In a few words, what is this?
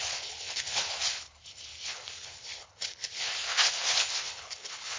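plastic bag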